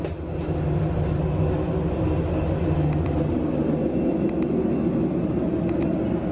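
Steady loud rumble of airliner and apron noise heard while boarding an Airbus A320. Over it come a few sharp clicks and, near the end, a short bell-like ding.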